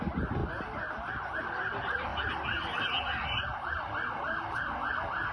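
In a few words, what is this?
siren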